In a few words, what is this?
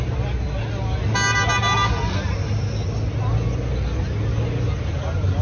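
car horn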